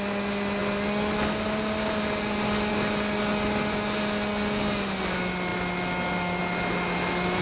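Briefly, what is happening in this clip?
Model plane's motor and propeller heard from the onboard camera: a steady buzzing hum that shifts down and up in pitch several times as the throttle changes, over a hiss of wind.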